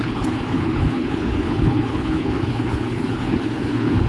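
Steady low rumble of background noise, with no clear events in it.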